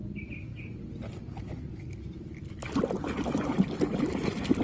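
Water splashing and sloshing as a hand moves through shallow muddy water to wash a toy, starting suddenly about two and a half seconds in after a quieter stretch.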